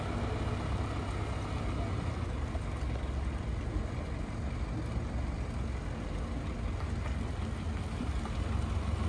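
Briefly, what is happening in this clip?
2007 Isuzu NPR box truck running with a steady low engine rumble.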